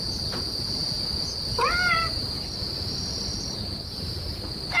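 A domestic cat meowing twice: a short rising-and-falling meow about two seconds in and another near the end, over a steady high-pitched whine.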